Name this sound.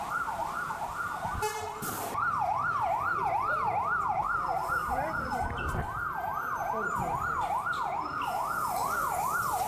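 siren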